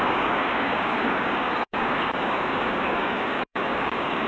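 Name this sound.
hiss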